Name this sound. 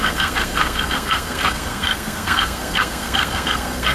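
turntable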